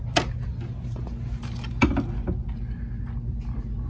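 Handling knocks of a tennis racket on a Prince swing-weight and balance machine's clear plastic cradle: two sharp clicks about 1.7 seconds apart with a few softer taps between them, over a low steady hum.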